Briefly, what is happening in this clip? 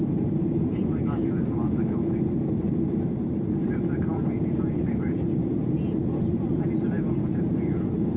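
Steady, loud cabin noise inside a Ryanair Boeing 737 climbing after take-off: jet engines and rushing air make a constant roar with a steady hum, and passengers talk faintly underneath.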